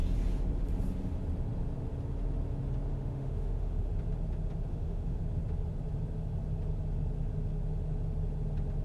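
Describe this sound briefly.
A steady low rumble of background hum.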